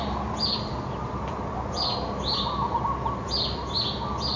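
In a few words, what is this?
birds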